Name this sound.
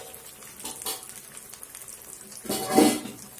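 deep frying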